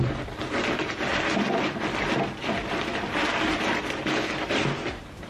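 A cardboard delivery box being unpacked: its packing material crinkling and rustling, with scrapes and small knocks, until the sound drops off near the end.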